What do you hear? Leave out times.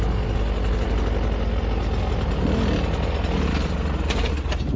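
Dirt bike engine coming off riding speed.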